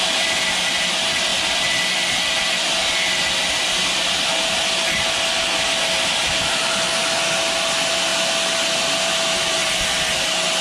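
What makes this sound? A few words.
angle grinder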